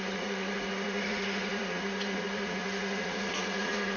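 Apple ProFile 5 MB external hard disk running through its power-on self-check: a steady hum with a faint whir, and a couple of faint ticks.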